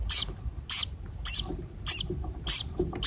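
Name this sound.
parrot chick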